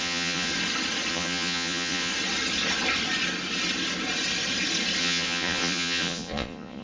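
Kitchen faucet running in a steady rush of water, shut off abruptly about six seconds in.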